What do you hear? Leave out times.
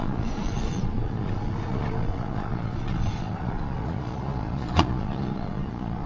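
Clicks and knocks of plastic trim pieces and a cable adapter being handled and fitted, three of them sharp and louder than the rest, over a steady low hum.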